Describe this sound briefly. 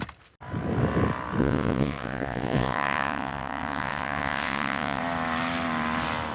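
Kawasaki KX450 dirt bike's single-cylinder four-stroke engine revving hard as it climbs a steep, loose slope, its pitch wavering up and down with the throttle.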